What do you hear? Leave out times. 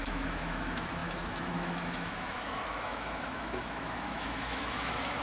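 Egg-soaked bread slices frying in hot oil in a pan.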